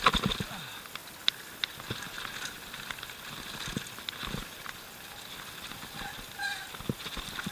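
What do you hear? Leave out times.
Mountain bike running fast down a dirt forest trail: irregular knocks and rattles of the bike over roots and bumps, over a steady hiss of tyres and wind.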